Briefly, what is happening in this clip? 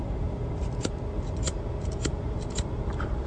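A lighter clicked again and again to light a joint.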